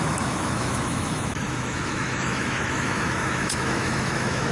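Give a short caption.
Iron clubface striking golf balls on chip shots.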